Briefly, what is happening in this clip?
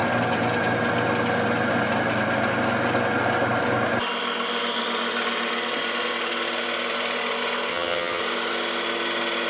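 9-inch benchtop band saw running steadily as plywood is fed into its blade.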